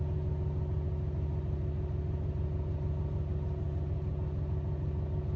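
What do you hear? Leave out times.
Diesel engine of a Tosa Kuroshio Railway 9640 series railcar idling steadily while the train stands at a platform, heard from inside the passenger cabin: an even low hum with a faint constant higher tone over it.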